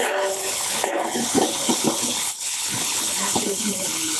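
Three whole rohu fish sizzling in hot mustard oil on a large iron tawa, a steady hiss just after the fish have gone in. Brief voice-like sounds come over it near the start.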